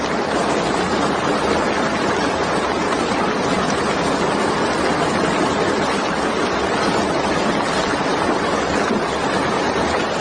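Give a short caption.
Steady rain falling on wet, puddled ground: a dense, even patter of drops that holds at one level.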